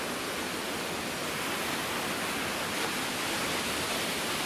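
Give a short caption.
Ocean surf breaking and washing up the beach: a steady, loud rushing without breaks.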